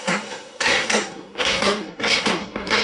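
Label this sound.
knocking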